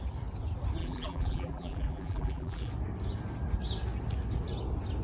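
Small birds chirping, short high calls coming every second or so, over a steady low wind rumble on the microphone.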